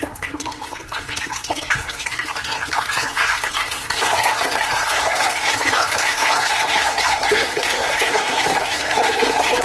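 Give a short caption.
Vegetable broth poured from cartons into a large stockpot already holding broth: a steady splashing gurgle of liquid into liquid.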